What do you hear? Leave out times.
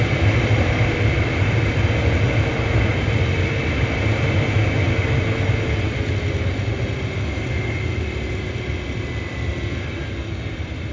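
Snowmobile running at speed along a trail.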